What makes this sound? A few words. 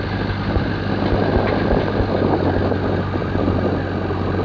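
skid steer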